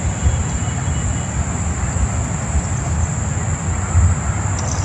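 Steady high-pitched insect chorus, one constant shrill drone over a faint low outdoor background.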